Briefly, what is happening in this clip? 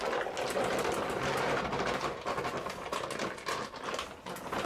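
Plastic vacuum bag crinkling and crackling irregularly as marinated meat chunks are squeezed and shaken out of it into a stainless steel bowl.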